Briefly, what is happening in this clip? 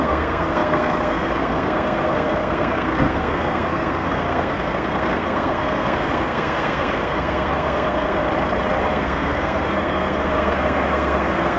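Heavy-haul truck's diesel engine running as it slowly pulls a multi-axle trailer loaded with a house, with a steady whine over the engine noise.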